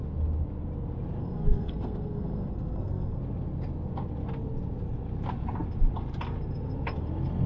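Motorhome engine and tyre noise heard from inside the cab as it drives slowly, a steady low rumble. A sharp knock about one and a half seconds in and a few light rattles and clicks later.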